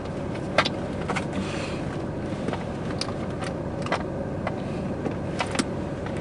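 Steady blowing hum of a car's heater fan and idling engine heard inside the cabin, with scattered light clicks and rustles from rummaging around the seats for a notepad, and one sharper click near the end.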